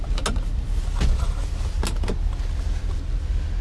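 A few sharp clicks, about five within the first two and a half seconds, as the van's interior light switches are pressed, over a steady low rumble.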